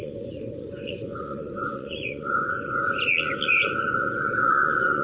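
Outdoor birdsong: repeated short, high chirps, with a steady high-pitched trill that joins about a second in and grows louder toward the end.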